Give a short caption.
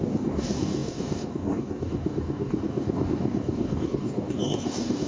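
Iyotetsu Moha 50 streetcar running on street track, heard from inside the car: a steady rumble with a fast, even rattling pulse.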